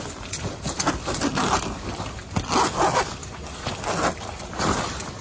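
Tent door zipper pulled open in several short, uneven tugs, with the tent fabric rustling as the door flap is pushed apart.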